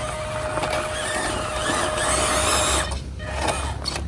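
Electric motor and drivetrain of a 1/18-scale FMS Toyota Hilux RC crawler whining steadily as it climbs over rocks. The whine cuts out a little past two and a half seconds in, with a couple of sharp clicks while it is off.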